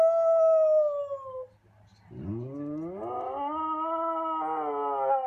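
Siberian husky howling: a high howl sliding down in pitch for about a second and a half, then after a brief pause a long howl that rises and wavers.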